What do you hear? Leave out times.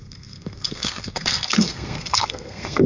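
Water splashing and sloshing beside a boat's hull as a Murray cod is held in the river by the lip and kicks.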